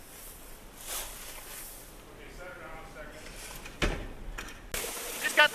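Shelled corn rustling and scraping as a sweep auger is dragged into place through the grain, with faint voices in the background and a single thud about three and a half seconds in.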